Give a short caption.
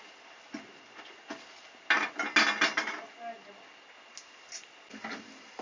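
Steel ladle clinking and scraping against a steel kadai and stainless steel pots: a few separate clinks.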